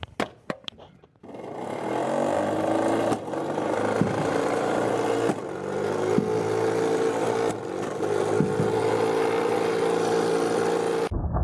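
A few clicks, then a robot's flywheel shooter motor spins up about a second in and runs with a steady pitched hum at a fixed speed of about 1100 RPM. Its sound dips briefly near the middle as a wiffle ball goes through the shooter and is launched. The hum cuts off suddenly near the end.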